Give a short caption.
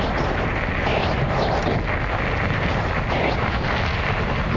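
Wind buffeting the microphone: a steady, rough rumbling noise with no let-up.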